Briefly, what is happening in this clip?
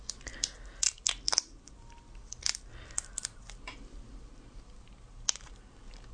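Cooked prawn shells cracking and crackling as they are peeled apart by hand, mixed with close-miked chewing and biting.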